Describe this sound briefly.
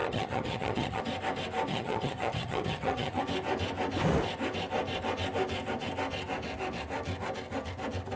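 Flush-cut pull saw, its teeth without set, sawing the overhanging bevel of a solid-wood skirt off flush with the chest side in quick, even strokes.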